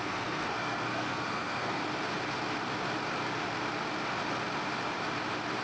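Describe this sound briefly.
Fire engine's diesel engine running steadily while it pumps water to its hose lines: an unbroken mechanical drone with a few steady tones.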